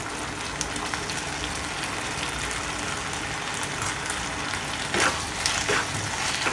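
Steady sizzle of penne and white sauce heating in a non-stick wok on a gas flame. About five and a half seconds in, a wooden spatula stirs through the pasta with a few short scraping strokes.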